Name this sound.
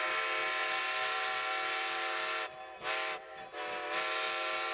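steam locomotive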